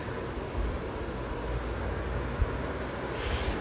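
A low, steady rumble of background noise with no speech, and one faint tick about three seconds in.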